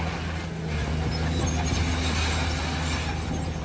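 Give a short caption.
Heavy diesel earthmoving machines (bulldozer and dump trucks) running.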